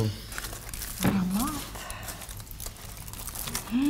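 Aluminium foil crinkling faintly as a foil-wrapped fish parcel is handled, with a short voice sound about a second in.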